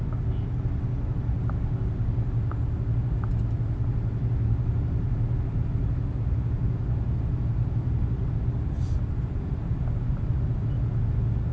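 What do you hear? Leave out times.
Scania truck's diesel engine and tyre noise heard from inside the cab while cruising at a steady speed: an even low drone. A few faint ticks and one sharp click come late on.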